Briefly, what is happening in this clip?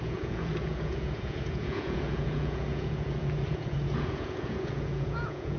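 Engines of a white flybridge sportfishing boat under way at speed, a steady low drone, with wind rumbling on the microphone.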